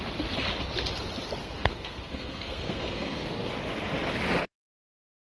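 Shallow sea water surging and washing close by, with wind rumbling on the phone microphone and a sharp tick about two seconds in. The sound cuts off abruptly to dead silence with over a second to go.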